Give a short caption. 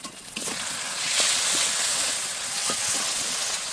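Potoler dorma stuffing (pointed-gourd seed paste, paneer and mashed potato with spices) frying in mustard oil in a kadai while it is stirred.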